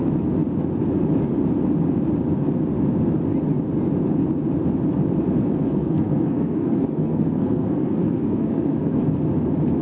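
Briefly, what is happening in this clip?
Steady cabin noise of an Airbus A320-214 in flight, heard from a window seat beside the wing: the even drone of its CFM56 turbofan engines blended with the rush of air over the fuselage.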